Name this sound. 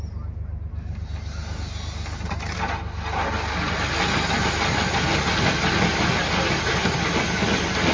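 power drill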